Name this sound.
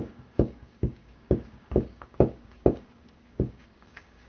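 glue stick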